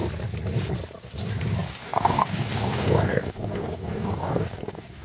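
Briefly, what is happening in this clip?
Rottweiler play-growling in a run of low rumbles while mouthing and tugging a fallen branch.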